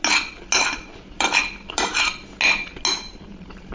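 Cutlery clinking against a plate or bowl while eating, in a run of short ringing clinks about two a second that grow fainter near the end.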